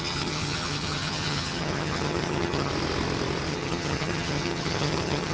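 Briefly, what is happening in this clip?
Piston engine of a small Sonex kit airplane idling steadily with the propeller turning, just after start-up.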